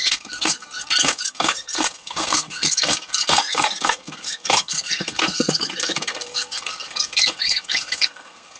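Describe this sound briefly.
Light-gauge steel studs and tracks being handled for a partition frame: a busy run of metallic clicks, clinks and scrapes, with squeaks of metal on metal.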